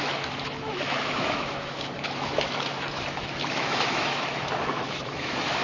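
Small lake waves lapping on a sand beach, swelling and falling back every second or two, with wind on the microphone. A steady low hum runs underneath.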